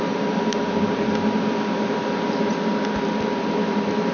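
Steady hum and hiss of background noise, with a few faint, sharp clicks, one about a second in and a small cluster near the middle.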